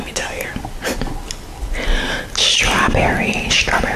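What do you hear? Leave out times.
Close-miked ASMR mouth sounds: soft whispering mixed with wet chewing and lip smacks as fruit is eaten. Many sharp mouth clicks run through it.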